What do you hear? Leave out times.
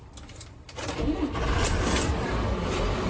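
JCB Fastrac 3185 tractor's diesel engine starting.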